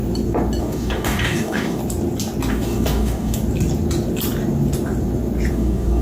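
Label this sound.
pepper grinder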